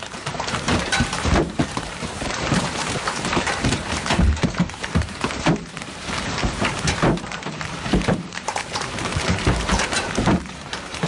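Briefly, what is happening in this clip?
Hailstones and heavy rain pelting a car, a loud, dense, unbroken clatter of small impacts.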